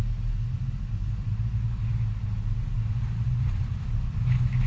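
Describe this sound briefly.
Steady low rumble of a car driving along a city road, engine and tyre noise heard from inside the cabin.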